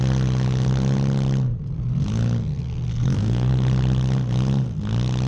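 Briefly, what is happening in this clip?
Compact demolition derby car's engine revving hard under load.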